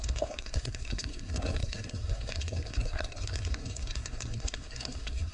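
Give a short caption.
Underwater sound picked up by a submerged camera: a steady low, muffled rumble of moving water with faint scattered clicks throughout.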